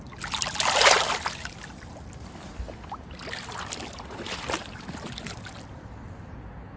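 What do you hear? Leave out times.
A released freshwater drum splashing in shallow water as it swims off.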